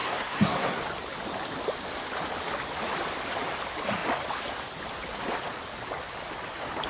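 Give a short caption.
Coloured pencil shading on paper: a Derwent Inktense pencil scratching across the page, its hiss swelling and fading as the strokes go on.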